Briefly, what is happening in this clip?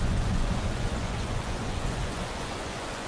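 Steady rain with thunder.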